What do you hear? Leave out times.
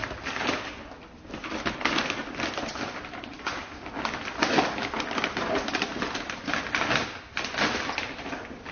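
Clear plastic sheeting crinkling and rustling in irregular bursts as it is folded and pulled around a framed canvas painting.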